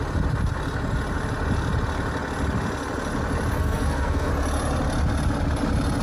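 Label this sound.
truck engine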